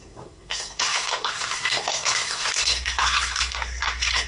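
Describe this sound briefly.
Printed paper crinkling and tearing in rapid crackles as a folded paper picture is bitten and chewed.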